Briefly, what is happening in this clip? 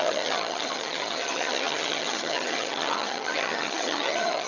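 Crowd chatter: many voices talking at once in a steady, indistinct babble with no single clear speaker.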